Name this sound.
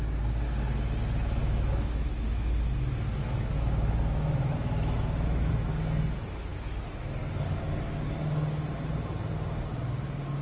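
rumble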